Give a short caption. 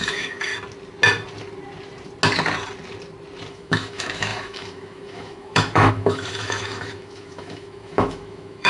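Metal spoon clinking and scraping against a glass mixing bowl while stirring a thick mix of mashed banana, oats, chocolate and honey.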